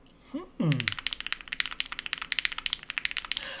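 Fast typing on an Extreme75 mechanical keyboard with KTT Strawberry linear switches and GMK Black Lotus keycaps: a dense, quick stream of keystrokes that starts about a second in and stops just before the end. The board sounds like a PE foam board.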